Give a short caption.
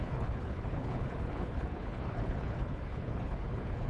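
Steady engine and tyre noise heard from inside the cabin of a Daihatsu Copen driving at a constant pace through a road tunnel, a deep even rumble that holds level throughout.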